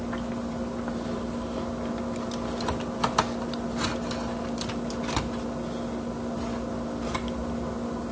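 Scattered small clicks and crackles of fingers picking apart a red snapper wrapped in banana leaf, with leaf and foil on a plastic tray; the sharpest pair comes about three seconds in. A steady low hum runs underneath.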